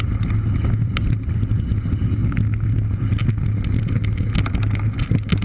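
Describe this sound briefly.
Mountain bike riding fast down a loose gravel forest trail: a steady low rumble of tyres on the ground and wind, with frequent sharp clicks and rattles from stones and the bike's parts.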